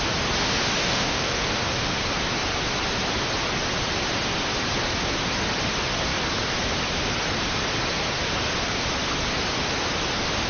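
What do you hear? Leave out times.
75-tonne-class kerosene and liquid-oxygen rocket engine firing on a test stand: a loud, steady noise with a strong hiss.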